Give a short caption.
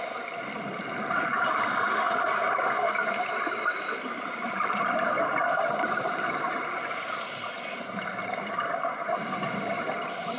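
Scuba regulator breathing underwater.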